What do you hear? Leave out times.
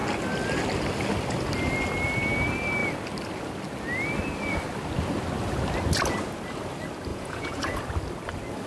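Shallow water lapping softly at the shore, as a steady low wash.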